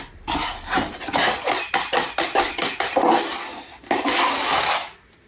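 A quick, irregular run of clicks and scrapes of a tool against a paint cup, like paint being stirred and scraped out, with one sharper knock near the middle, followed by a short hissing scrape.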